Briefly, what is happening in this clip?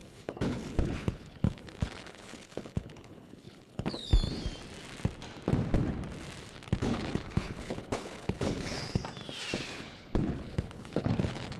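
Aerial fireworks display: a steady run of loud bangs as shells burst.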